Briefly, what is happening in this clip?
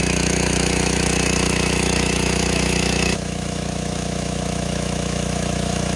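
Small engine-driven water pump running steadily under load, pumping water out of the pool.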